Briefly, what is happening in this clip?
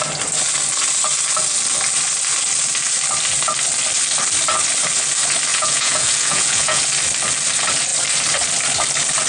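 Curry leaves and dried red chillies sizzling in hot ghee while a wooden spoon stirs them in a small metal pan, with scattered small pops. This is the tempering (tadka) frying.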